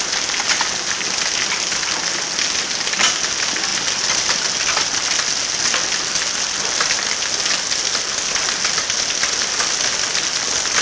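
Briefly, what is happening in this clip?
Hail falling steadily: a dense hiss of countless small impacts.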